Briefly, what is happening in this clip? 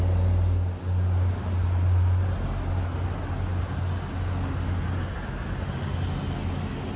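MBTA diesel locomotive running loud as it passes close by.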